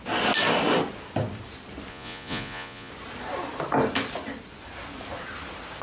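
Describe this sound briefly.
Thin wooden strips being handled on a wooden workbench: a series of light wooden knocks and clatters as pieces are set down and pushed together, with short scraping slides between them.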